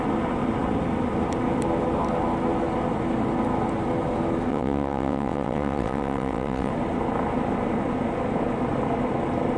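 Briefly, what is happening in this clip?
Steady mechanical drone of a running engine, like a large vehicle idling, with several steady tones over a rumble.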